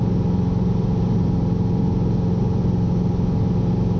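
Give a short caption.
Cessna 150's Continental O-200 four-cylinder engine and propeller droning steadily in flight, heard from inside the cockpit.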